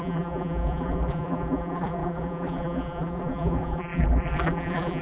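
A few harsh bird calls, strongest about four to five seconds in, over a steady low rumble.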